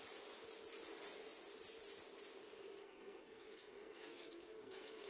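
Cat's claws raking and scrabbling at a sisal-rope scratching post during play, a fast scratchy rattling in two spells with a pause of about a second about two and a half seconds in.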